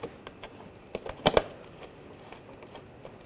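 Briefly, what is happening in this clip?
Irregular clicks, taps and rustling of gloved hands fitting a car's underbody panel and starting its fasteners by hand.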